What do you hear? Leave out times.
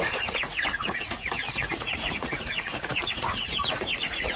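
A flock of chickens clucking.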